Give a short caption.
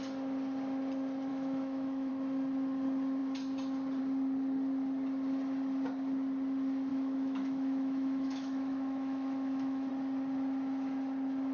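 Noodle-making machine with rollers and cutter running, giving a steady hum at one pitch, with a few sharp clicks and knocks scattered through.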